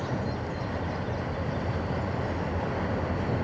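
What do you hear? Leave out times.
EMD GP39RN diesel locomotive approaching at the head of a freight train. Its engine and wheels make a steady rumble that slowly grows louder as it nears.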